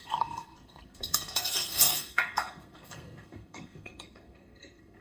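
Spoons clinking and rattling against cups and the tabletop. A louder clatter starts just over a second in and lasts about a second, followed by scattered light clicks.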